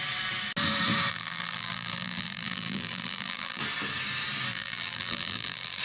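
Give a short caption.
Small electric drive of a model bus whirring steadily as it runs around the test track.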